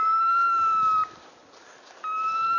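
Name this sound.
beeper collar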